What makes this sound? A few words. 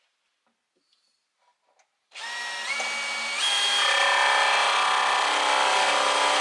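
cordless drill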